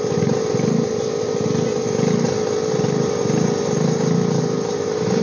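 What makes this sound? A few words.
motorcycle traffic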